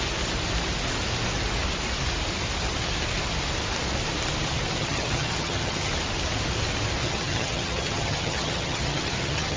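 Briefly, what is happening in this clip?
Steady heavy rain.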